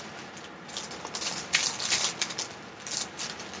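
Small plastic bags of diamond-painting drills crinkling and rustling as they are handled on the canvas's plastic cover film, in irregular crackles.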